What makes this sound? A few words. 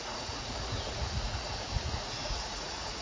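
cicadas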